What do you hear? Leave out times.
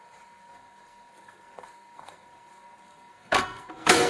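A wire whisk tapping lightly in a stainless steel bowl of flour.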